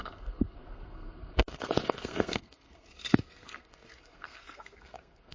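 Metal sand scoop digging into wet sand and gravel: a sharp knock about one and a half seconds in, then about a second of scraping and rattling, with a shorter scrape a little later and a few faint ones near the end.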